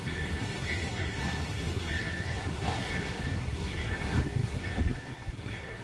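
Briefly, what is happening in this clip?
Freight train of flat wagons loaded with steel coils rolling past, a steady heavy rumble of wheels on rail with scattered clicks.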